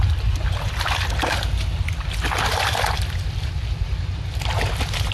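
Water sloshing, splashing and dripping as a cast net loaded with fish is dragged out of shallow pond water onto a muddy bank, in a few separate surges. A steady low rumble runs beneath.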